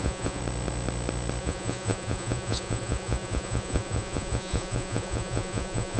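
Electrical hum and hiss from a microphone and sound system, with a steady high whine and a regular ticking about five times a second, typical of electrical interference on the line.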